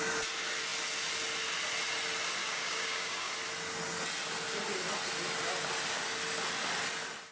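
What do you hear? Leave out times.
ESAB Translas 3020 laser welding system running.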